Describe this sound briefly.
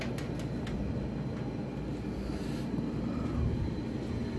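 Window air conditioner running: a steady fan rush over a constant low hum.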